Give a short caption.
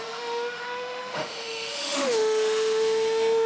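Formula Renault 3.5 race car's V8 engine running at high, steady revs.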